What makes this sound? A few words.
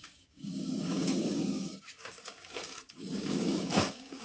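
snake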